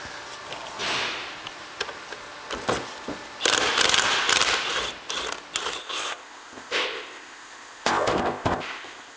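Cordless impact wrench rattling the shift lever's fastener off a transfer case, in several short bursts, the longest and loudest about three and a half seconds in.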